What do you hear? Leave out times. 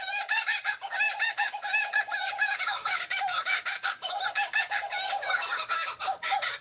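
Laughing kookaburra laughing: long runs of fast, rhythmic cackling calls.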